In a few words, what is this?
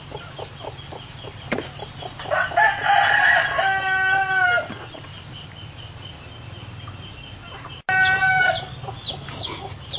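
rooster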